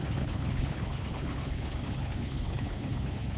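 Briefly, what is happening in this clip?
1978 International 1700 truck's engine idling steadily.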